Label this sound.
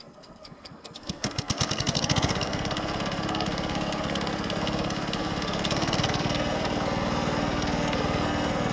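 tractor engine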